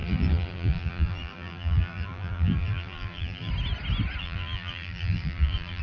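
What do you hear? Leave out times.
A large flock of red knots calling all at once, a dense steady chatter of many overlapping calls.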